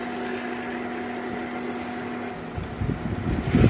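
Induction cooktop's cooling fan running with a steady hum and whine. About three seconds in, louder irregular knocking and shuffling sounds start as a silicone spatula stirs chicken pieces in a nonstick pan.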